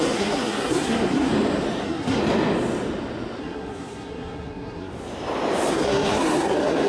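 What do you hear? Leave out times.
New York City subway train on the IRT Nostrand Avenue Line running through the tunnel and into the station.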